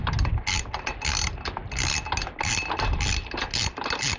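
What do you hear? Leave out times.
Hand-crank winch's ratchet pawl clicking as the winch is cranked to wind in the saw-head lift cable. The clicks come in runs.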